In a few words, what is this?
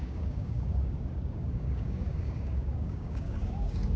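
wind and waves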